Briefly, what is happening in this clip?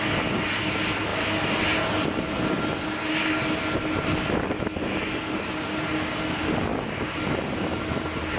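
Boeing 777-200 airliner's jet engines running during pushback, heard as a steady whine over a broad rush of noise.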